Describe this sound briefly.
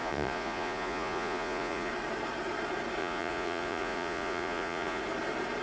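Cartridge gas blowtorch burning steadily, its flame a continuous rushing hiss as it heats a brass rod.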